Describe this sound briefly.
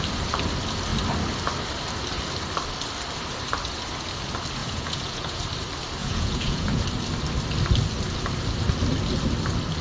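Steady heavy rain falling on a clay-tiled roof and wet ground, with scattered drops ticking.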